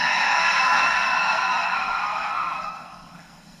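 A long, audible exhale through the mouth, like a sigh, lasting about three seconds and fading out near the end. It is the out-breath that goes with a pelvic tilt in downward-facing dog.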